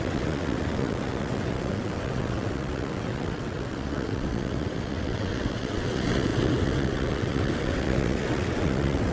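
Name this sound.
ocean surf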